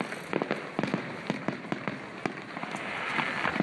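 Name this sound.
fireworks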